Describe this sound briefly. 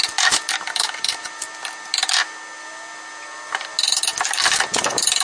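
Hammer tapping a small steel flat bar, driving it under old wood veneer to chip and pry it off a desk top, with quick, irregular metal-on-metal taps and the cracking and scraping of veneer.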